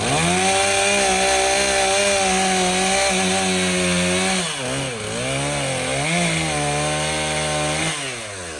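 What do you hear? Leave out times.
Stihl MS 461 two-stroke chainsaw cutting through logs for firewood. It revs up and down between cuts and holds a steady full-throttle pitch under load through two long cuts.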